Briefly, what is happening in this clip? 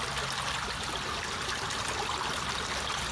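Muddy water flowing steadily into the mouth of a culvert as its clog of leaves and twigs is cleared.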